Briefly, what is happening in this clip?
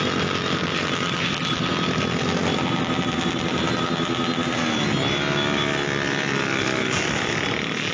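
Many motorcycles riding together in a convoy, engines running and being revved, their pitch rising and falling again and again.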